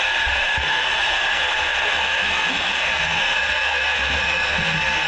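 Steady hiss of underwater ambience picked up by a dive camera, with a few faint low thumps.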